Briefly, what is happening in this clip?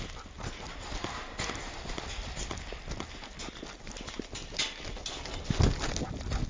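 Search-and-rescue dog's wearable microphone picking up the dog on the move.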